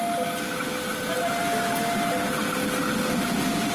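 Level-crossing warning alarm sounding two alternating tones, high then low, each about a second long. Under it is the low rumble of the approaching CC 201 diesel-electric locomotive.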